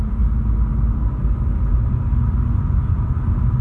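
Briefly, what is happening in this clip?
Volkswagen Polo driving at road speed, heard from inside the cabin: a steady low rumble of tyres and engine.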